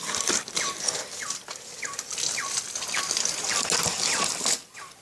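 Knife cutting and scraping a snapper fillet free on a cutting board: small clicks and wet scrapes, with a sharper knock about three and a half seconds in. A bird chirps over it, short falling notes about twice a second.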